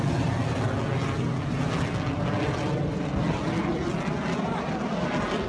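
Fighter jet's engines, a loud, steady jet roar as the aircraft flies past overhead and away.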